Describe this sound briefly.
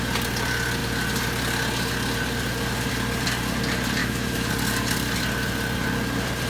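LS XR3135 compact tractor's diesel engine running steady, driving a three-point-mounted Woodland Mills PTO wood chipper as brush and grapevine are fed through it.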